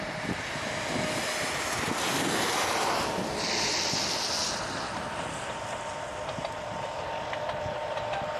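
Narrow-gauge train hauled by a diesel locomotive running past, its engine a steady hum under heavy wind buffeting on the microphone. A hissing gust swells briefly about two and a half to four and a half seconds in.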